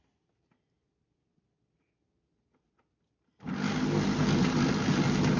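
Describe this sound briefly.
A few faint clicks in near silence.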